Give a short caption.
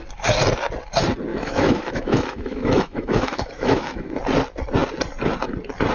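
Frozen ice discs being bitten and chewed close to a lapel microphone: a loud, rapid, unbroken run of crisp crunches.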